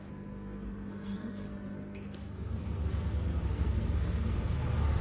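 A low steady hum, then a low mechanical rumble that grows louder from about halfway.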